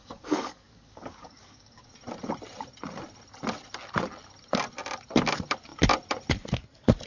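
Footsteps on a bamboo raft: an irregular run of knocks and clicks as people walk across the bamboo poles, growing busier from about one and a half seconds in.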